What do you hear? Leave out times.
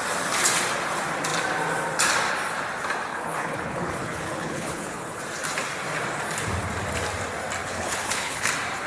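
Live ice hockey play: skates scraping and carving on the ice, with a few sharp clacks of sticks and puck over steady rink noise, and faint voices.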